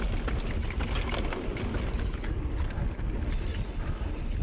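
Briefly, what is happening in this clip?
Mountain bike ridden fast down a dirt trail: wind buffeting the microphone and knobby tyres rolling over dirt, with many small knocks and rattles from the bike.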